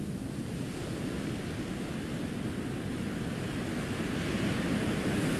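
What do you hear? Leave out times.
Recorded ocean surf on a sandy beach.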